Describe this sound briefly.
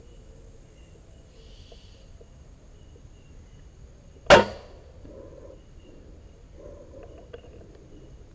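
Two air rifle shots, each a sharp loud crack.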